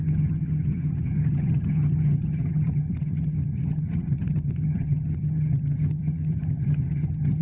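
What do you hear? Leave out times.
Steady low rumble of wind buffeting the camera microphone, together with the mountain bike's tyres rolling fast over a gravel track.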